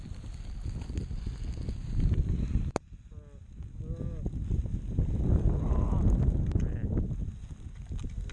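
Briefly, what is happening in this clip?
Wind buffeting the camera microphone on an open chairlift, an uneven low rumble.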